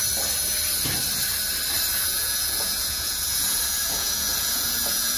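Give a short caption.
Construction-site background noise: a steady high hiss with scattered low knocks and rattles from work and machinery.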